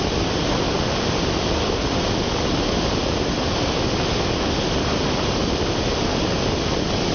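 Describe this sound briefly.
Loud, steady wind rush buffeting an action camera's microphone in flight, a deep even roar that does not change.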